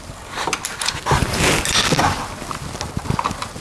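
Scattered plastic clicks and knocks as gloved hands prise a retaining clip off a car door's wiring harness and handle the harness and its rubber boot, busiest about a second or two in.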